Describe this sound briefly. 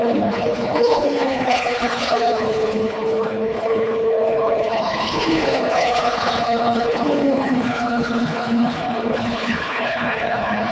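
Formula 1 cars' turbo V6 engines passing at speed along the main straight one after another, each high engine note falling in pitch as the car goes by.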